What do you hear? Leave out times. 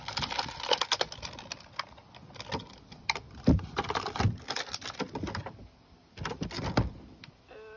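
An action figure's plastic packaging crinkling and crackling with many quick clicks as the figure is worked out of its box. There are two loud knocks.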